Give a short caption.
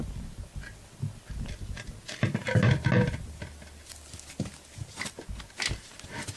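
Kittens' paws pattering and scrabbling on foam floor mats, with scattered light taps.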